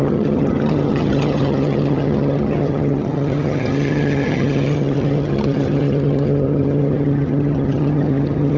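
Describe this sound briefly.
A boat motor running with a steady, even low drone over a wash of water and wind noise.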